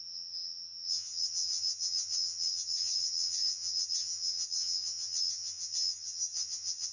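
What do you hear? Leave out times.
Crickets chirping.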